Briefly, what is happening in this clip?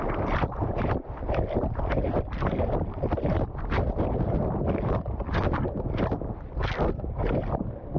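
Fast, swollen floodwater rushing and splashing around an inner tube and against the microphone.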